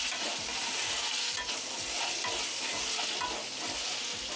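Whole slit tindora (ivy gourds) sizzling in hot oil in a non-stick kadai while a wooden spatula stirs them. The spatula scrapes and knocks against the pan in quick, even strokes, about four a second, over a steady frying hiss.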